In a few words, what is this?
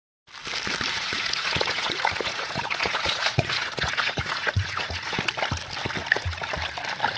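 pouring water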